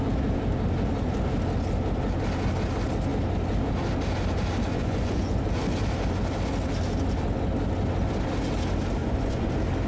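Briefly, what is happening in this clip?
Diesel locomotive under way, heard from the cab: a steady engine drone with wheel-on-rail noise that swells and fades several times.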